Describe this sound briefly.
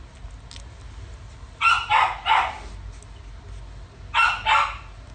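Young Australian Shepherd puppies yipping as they play-fight.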